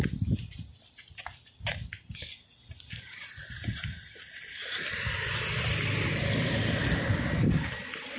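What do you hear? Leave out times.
Outdoor walking ambience: irregular low rumbles and thumps of wind and handling on a handheld microphone.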